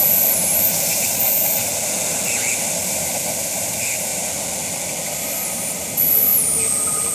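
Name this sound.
static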